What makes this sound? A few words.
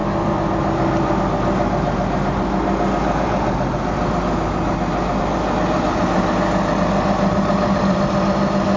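piling rig engine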